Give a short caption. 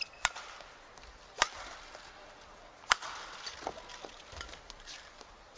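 Badminton rally.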